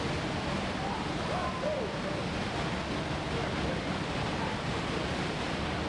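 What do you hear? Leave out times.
Fast, turbulent river water rushing and churning through rapids: a steady, loud wash of whitewater noise.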